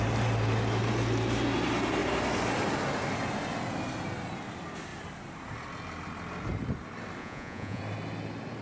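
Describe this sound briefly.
Double-decker bus passing close by, its diesel engine running with a steady low note.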